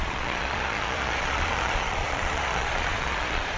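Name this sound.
jet engine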